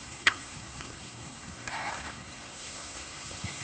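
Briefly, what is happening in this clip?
Beef tripe sizzling as it fries in a wide black metal pan, with a spatula and knife scraping and knocking against the pan at irregular moments as it is stirred.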